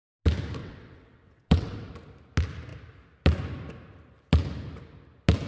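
A basketball bounced slowly on a hard, echoing court floor, six bounces about a second apart, each ringing out before the next.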